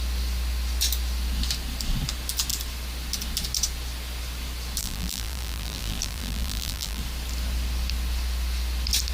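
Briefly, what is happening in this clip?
Computer keyboard and mouse clicking in scattered runs of sharp keystrokes, over a low steady hum.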